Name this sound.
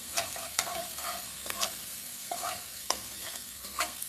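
frying pan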